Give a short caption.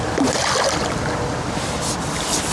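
Water splashing as a small carp is played to the bank and landed.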